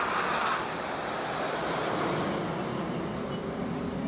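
Jet noise from a formation of BAE Hawk jets passing overhead: a steady, broad roar that is louder in the first second and then eases slightly.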